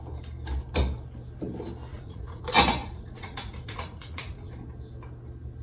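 Scattered clicks, taps and short scrapes of a metal shower valve trim plate and its mounting screw being handled against a tiled wall while the screw is worked toward a hidden hole, with one louder clack about two and a half seconds in.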